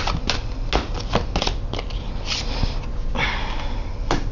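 A deck of tarot cards being shuffled and handled: a quick run of sharp card snaps, then a sliding rustle of cards about two and a half to three and a half seconds in, and one last snap near the end.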